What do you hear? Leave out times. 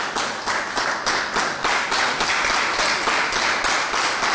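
Audience applauding with many hand claps.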